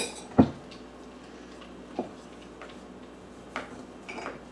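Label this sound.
fork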